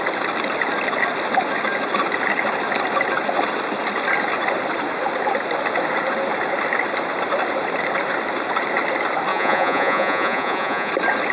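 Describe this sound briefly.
Underwater ambient sound of a shallow coral reef: a steady hiss scattered with fine crackling clicks.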